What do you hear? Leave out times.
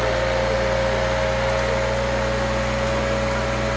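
Unmanned rice transplanter's engine running steadily as the machine drives through a flooded paddy.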